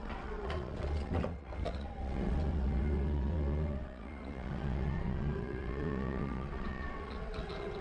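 Toyota counterbalance forklift running as it drives with a pallet load: a low rumble that swells and eases, with whining tones that rise and fall with speed. A few knocks come about one and a half seconds in.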